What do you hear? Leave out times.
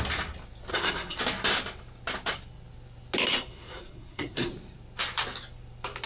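Irregular clicks, taps and short rustles of small objects being handled on a wooden table.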